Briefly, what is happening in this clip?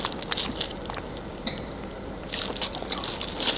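Large raw shrimp shell being cracked and peeled apart by gloved hands close to a clip-on microphone: wet crackling, clicking and squelching in bursts with short lulls.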